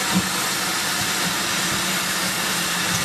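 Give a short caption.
GWR Manor class 4-6-0 steam locomotive No. 7820 Dinmore Manor hissing loudly.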